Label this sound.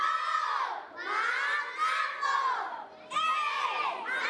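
children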